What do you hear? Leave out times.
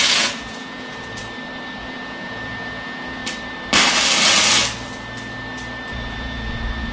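Arc welding on a steel frame: the arc crackles and sizzles in short tacks and longer beads.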